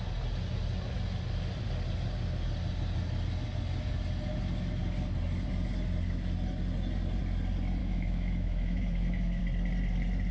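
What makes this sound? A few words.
car engine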